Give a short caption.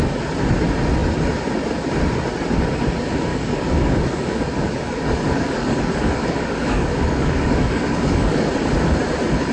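Steady road noise of a car driving at speed, heard inside the cabin: a low rumble of tyres and engine with a faint steady whine.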